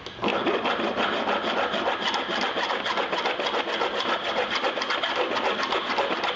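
Hand file rasping back and forth in quick, steady strokes over welded aluminium pieces, smoothing down the welds. The filing starts just after the opening.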